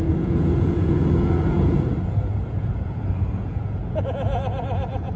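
A van's engine running under load as it climbs a soft sand track, with a steady low rumble; a droning tone in it drops away about two seconds in. A short wavering whine comes near the end.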